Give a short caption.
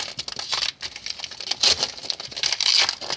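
Wrapper of a 2017 Panini Score football card pack being torn open and crinkled by hand, with several sharp rips.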